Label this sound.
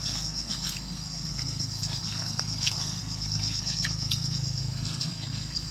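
insects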